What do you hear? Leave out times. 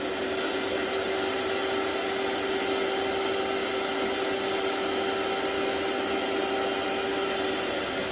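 Vax ONEPWR cordless carpet cleaner running steadily: its suction motor gives a constant, even whine at one unchanging pitch as it extracts liquid from the carpet.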